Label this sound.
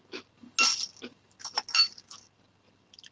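chewing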